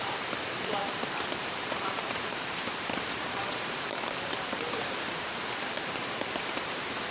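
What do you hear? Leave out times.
Rain falling on a shallow mountain stream: a steady patter thick with individual drops splashing onto the water.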